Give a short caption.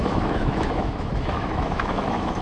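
Wind buffeting the microphone and tyres rumbling over a rough trail while riding a mountain bike at speed, with frequent small clicks and rattles.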